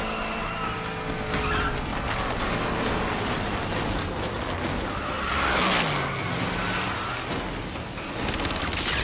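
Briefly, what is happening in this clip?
Film car-chase sound mix.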